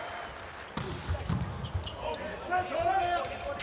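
Volleyball being struck during a rally in an arena: a sharp serve contact about a second in, another hit about half a second later, and a further hit near the end.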